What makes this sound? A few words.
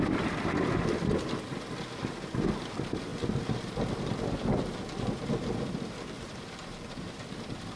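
thunderstorm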